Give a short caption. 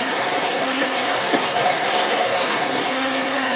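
Roomba robot vacuum running, heard from on top of it: a steady whir and hiss of its vacuum motor and brushes.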